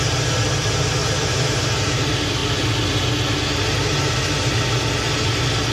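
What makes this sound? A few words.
blower fan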